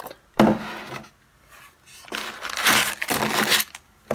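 Foil trading-card booster packs crinkling and rustling as they are handled, with a single sharp knock about half a second in.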